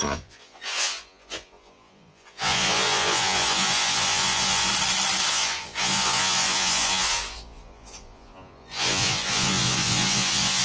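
Cordless electric ratchet spinning out the front brake caliper's 14 mm bolts. A few short clicks of the tool on the bolt come first. Then the motor runs steadily for about five seconds, pauses, and runs again for about three seconds near the end.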